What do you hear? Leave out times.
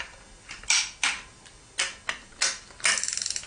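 Ratchet wrench clicking in short runs as the AC/alternator bracket bolts are driven in and torqued on the engine block, with pauses between runs.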